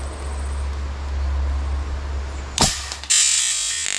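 A single shot from a homemade air rifle, a sharp crack nearly three seconds in, over wind rumbling on the microphone. After it comes a short hissing stretch that cuts in and out.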